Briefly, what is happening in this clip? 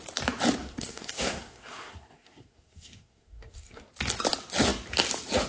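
Thick glossy slime mixed with clay being squeezed, stretched and pressed by hand, giving dense crackling and popping clicks in bursts, with three short pauses between handlings.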